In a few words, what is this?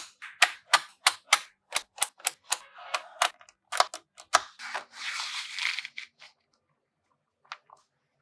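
magnetic balls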